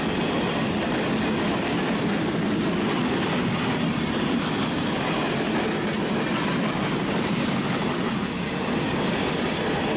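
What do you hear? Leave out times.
Empty coal cars of a freight train rolling past: a steady, loud rumble and rattle of steel wheels on the rails.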